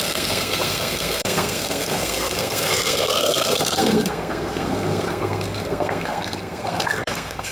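Drumstick leaves sizzling in hot oil in a pot, then cooked dal poured in about three seconds in, a loud wet splashing pour that lasts about a second and a half. After that the pot goes quieter, with small scattered pops and ticks as the sambar starts to cook.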